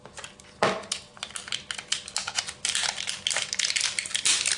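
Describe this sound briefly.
Plastic wrapping crinkling and crackling as a micro-USB charging cable is unwrapped by hand.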